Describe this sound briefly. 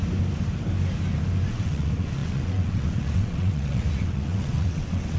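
Steady low rumble on board a moving boat: engine drone and wind buffeting the microphone, with choppy water splashing along the hull.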